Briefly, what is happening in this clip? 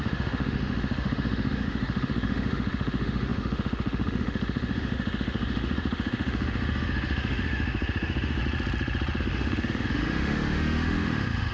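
Off-road dirt bike engines running close by, their revs swelling and falling.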